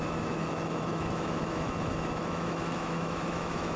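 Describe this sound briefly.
Electric motor and pusher propeller of a Skywalker FPV plane running steadily in cruise, heard through the onboard camera: an even hum with a higher whine over rushing air.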